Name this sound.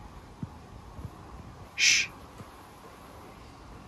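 whisper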